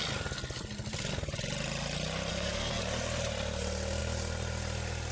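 Small quad bike's engine revving as it pulls out of the mud and drives off. The engine note rises about one and a half seconds in, holds steady, then falls away near the end as the quad moves off.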